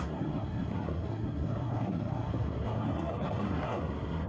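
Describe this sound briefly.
Harley-Davidson WLA's 45 cubic-inch flathead V-twin engine running at a low, steady idle.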